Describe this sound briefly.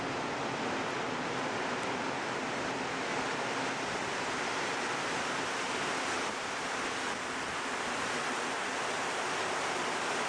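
Montreal Metro MR-73 rubber-tyred train pulling into the station alongside the platform: a steady, loud rush of running gear and motors.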